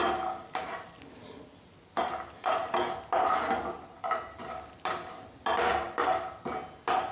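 Steel perforated skimmer clinking and scraping against a frying pan as almonds are stirred in ghee. The strokes come in a repeated series with brief metallic ringing, with a short pause about a second in.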